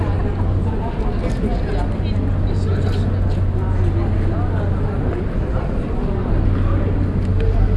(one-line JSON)
{"title": "essen, kettwiger street, passengers", "date": "2011-06-09 11:49:00", "description": "Gehen in der Einkaufszone. Schritte und Bemerkungen von Fussgängern an einem frühen Nachmittag.\nWalking in the shopping zone.\nProjekt - Stadtklang//: Hörorte - topographic field recordings and social ambiences", "latitude": "51.46", "longitude": "7.01", "altitude": "83", "timezone": "Europe/Berlin"}